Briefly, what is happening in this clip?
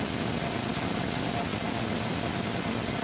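3D-printed rotating detonation rocket engine combustor firing steadily at full burn. A loud, unbroken rushing noise with a steady tone running through it.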